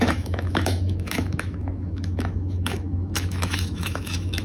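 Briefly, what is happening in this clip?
Paper wrapper of a tea bag being crinkled and torn open by hand: a scattered run of sharp crackles, with a low steady hum underneath.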